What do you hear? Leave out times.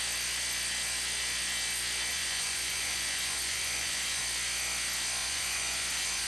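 Hilti brushless impact driver hammering steadily and without a pause as it drives a 10-inch lag screw into a wood stump.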